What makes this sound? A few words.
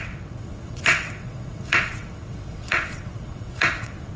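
knife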